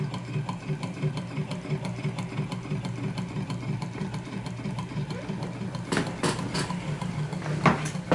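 Reichelt model Stirling cycle engine running, its flywheel and linkage making an even, quick ticking over a low pulsing hum. A few louder knocks come about six seconds in and again near the end.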